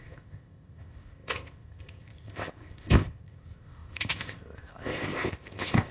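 Small packaged items and packaging being handled: scattered clicks and taps, a louder knock a little past halfway, then a cluster of sharp clicks and a stretch of paper or plastic rustling near the end.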